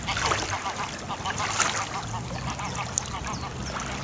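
Geese calling in flight, a quick run of short, repeated honks, several a second, over a low steady hum.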